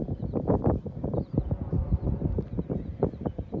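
Irregular low thumps and knocks, several a second.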